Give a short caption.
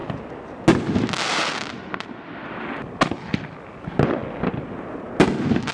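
A canister-shell fireworks cake (HoneyBoom Detonator 18) firing in rapid sequence.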